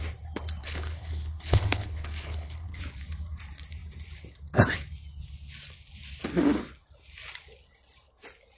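Footsteps crunching and rustling through dry dead leaves and twigs, an irregular run of crunches with the sharpest about one and a half, four and a half and six and a half seconds in.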